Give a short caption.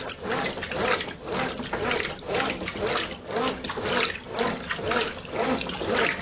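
Brastemp BWP11 top-loading washing machine agitating a load of clothes in water during a rinse.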